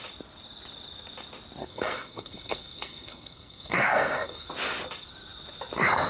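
Hard, sharp breaths of a man straining through a set of incline dumbbell presses: several short exhales, the loudest about three and a half and five and a half seconds in. A faint steady high-pitched tone runs underneath.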